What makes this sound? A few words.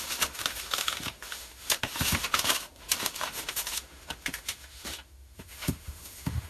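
paper wrapping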